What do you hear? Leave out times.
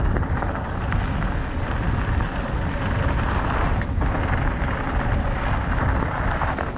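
Wind buffeting the microphone of a helmet-mounted action camera as an electric mountain bike rolls along a gravel track, its tyres crunching over loose stones, with a few brief knocks from the rough surface.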